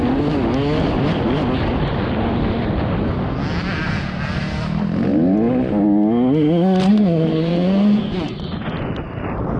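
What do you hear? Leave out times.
Dirt bike engine heard from the rider's helmet, revving up and down over and over as the rider accelerates, shifts and backs off along the trail.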